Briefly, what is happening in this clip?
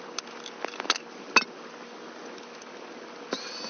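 Plastic cordless phone parts being handled: scattered clicks and taps, with a few short scraping or rubbing sounds.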